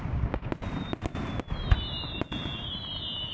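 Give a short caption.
Daytime fireworks display: a dense, continuous barrage of rapid bangs and crackles from exploding shells and firecrackers.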